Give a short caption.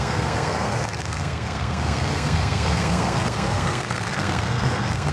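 Several demolition derby cars' engines revving hard and racing, their pitch repeatedly rising and falling over a dense, steady din.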